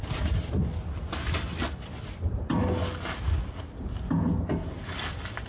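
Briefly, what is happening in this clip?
Scattered knocks and clicks of a mechanic handling tools and moving about at a semi truck's front suspension, over a low steady rumble.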